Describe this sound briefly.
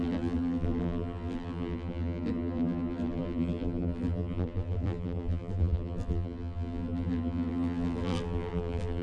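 Caterpillar 289D compact track loader's diesel engine running steadily at a constant speed, with a few short clicks and knocks on top.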